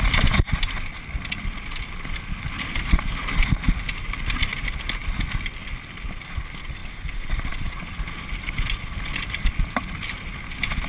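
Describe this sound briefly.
Xprezo Furax downhill mountain bike ridden fast down a rough dirt trail: steady rush of wind on the microphone and tyres on dirt, with constant rattling and clattering from the bike and chain and sharper knocks as it hits bumps.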